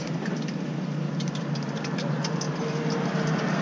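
Steady low hum of an idling engine, with scattered light clicks and clinks of tongs and skewers on the food cart.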